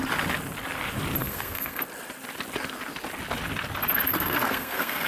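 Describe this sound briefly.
Evil The Calling full-suspension mountain bike descending a rocky gravel trail at speed: tyres crunching over loose stone, with irregular knocks and clatters from the bike as it hits rocks, over a steady rush of wind.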